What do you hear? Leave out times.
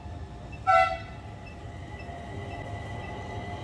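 Beijing Xijiao Line modern tram running into the platform.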